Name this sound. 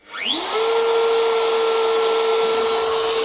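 router spindle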